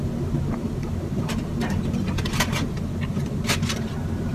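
Chewing with a few sharp lip smacks and mouth clicks while eating by hand, over a steady low hum.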